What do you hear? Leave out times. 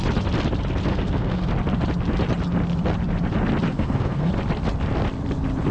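Wind buffeting an exterior camera microphone over the low exhaust drone of a Dodge Charger Scat Pack's 392 HEMI V8 cruising.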